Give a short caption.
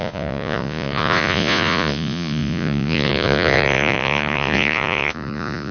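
Motocross dirt-bike engines revving hard and passing one after another, pitch climbing as the riders open the throttle and dropping as they back off, with sudden jumps in the sound where one clip gives way to the next.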